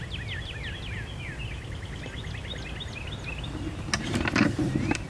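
A songbird singing a rapid trill of short falling notes for about three seconds. A few footsteps follow, with one sharp knock, the loudest sound, near the end.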